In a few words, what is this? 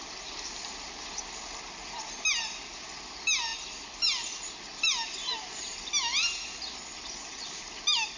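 swan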